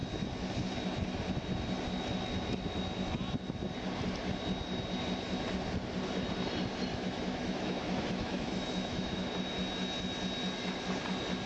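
Steady machinery drone with a constant thin high-pitched whine over it.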